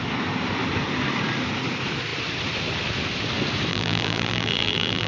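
Steady rushing street noise from traffic moving along a waterlogged road, tyres running through standing water, with a brief high tone near the end.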